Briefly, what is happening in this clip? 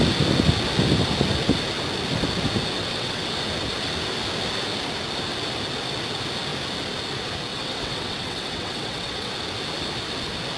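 Steady rushing of ocean surf breaking and washing toward the shore.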